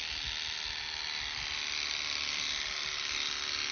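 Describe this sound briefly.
Electric shearing clippers running steadily: a constant motor buzz and hiss with no break.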